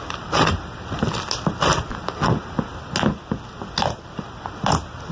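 A large bead-filled slime being squished and stretched by hand, giving irregular crunches and sticky pops as the foam beads and slime are pressed and pulled apart.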